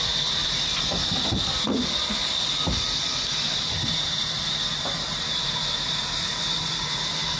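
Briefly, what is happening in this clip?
A log being hauled by a winch's wire rope over a pile of logs: a steady high machine whine and hiss.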